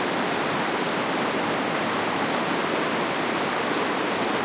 the sound of rushing rapids in a medium-size river
ambience, ambient, birds, field-recording, nature, rapids, river, stream, water